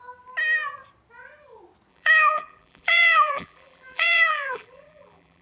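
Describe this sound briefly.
Domestic cat meowing loudly and over and over, about twenty separate cries, each a short call that falls in pitch: a cat calling insistently for an absent owner.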